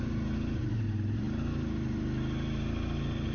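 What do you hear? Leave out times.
ATV engine running under way, its pitch rising and falling with the throttle.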